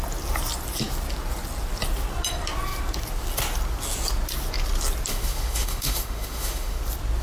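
A block of slime squished between fingers, with many short, sharp pops and crackles at irregular intervals as it is pressed and squeezed.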